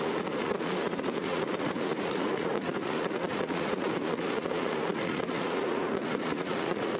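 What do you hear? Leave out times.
Fireworks display: a dense, continuous barrage of aerial shell bursts and crackle.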